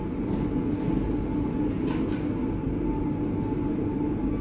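Steady hum and rumble of an automatic feed-bagging machine line running. About two seconds in come two short, sharp hisses close together.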